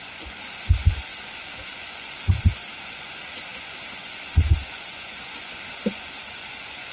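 Computer keyboard keys and mouse button pressed and released, heard as three pairs of short, dull low thumps and one fainter one near the end, over a steady faint hiss.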